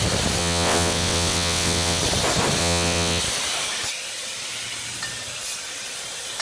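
Beer bottling line machinery running with a loud, steady hiss that drops away about three and a half seconds in. A lighter hiss follows, with a few faint clicks near the end.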